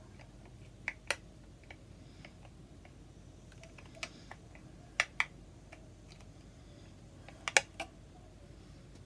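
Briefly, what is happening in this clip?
Scattered light clicks and taps of small craft items (plastic cups, mould, wooden stir sticks) handled on a tabletop, a few sharp clicks coming in close pairs.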